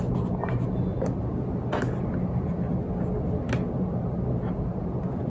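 A few light clicks and taps from handling a GPD Pocket mini laptop as its lid is opened and its keys are touched, the sharpest about a second in, over a faint steady low hum.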